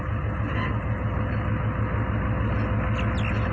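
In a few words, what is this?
diesel locomotive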